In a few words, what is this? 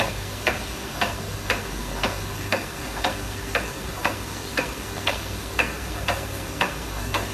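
wall clock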